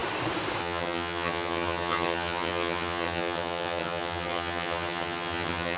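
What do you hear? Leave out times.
Steady rushing of a forest stream flowing over rocks.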